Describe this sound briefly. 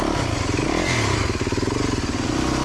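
Off-road motorcycle engine under way on a trail, its revs rising and falling again and again as the throttle is worked.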